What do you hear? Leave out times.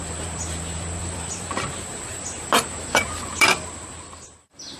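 Hands pulling the waxy bracts off a torch ginger flower bud, heard as scattered crisp clicks and snaps.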